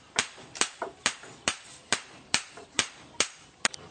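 Hand hammer striking red-hot leaf-spring steel on an anvil, forging a billhook blade: sharp, ringing blows at a steady pace of a little over two a second.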